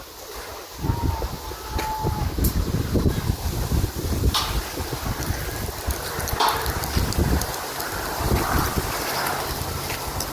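Gusty wind buffeting the microphone, with a few sharp clicks about four and six seconds in.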